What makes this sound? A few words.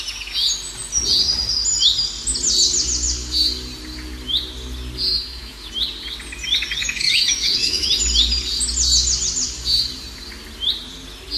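birdsong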